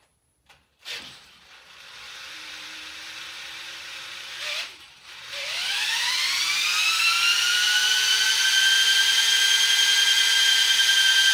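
Power drill spinning a reharvested top-load washing-machine motor as a generator to charge a 48-volt battery bank. It runs briefly at part speed, stops for a moment, then comes back as a whine that rises over about two seconds to full speed and holds steady before winding down near the end.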